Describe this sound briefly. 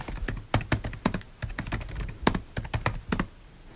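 Typing on a computer keyboard.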